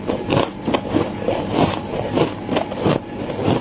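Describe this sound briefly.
Thick freezer frost being crunched and scraped.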